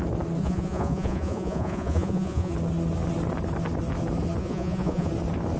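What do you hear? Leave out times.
A small speedboat's engine running steadily at cruising speed, a low even drone, with wind buffeting the microphone.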